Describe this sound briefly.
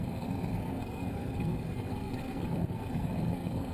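Speedboat engine running loud and steady at speed, with rushing wind and water.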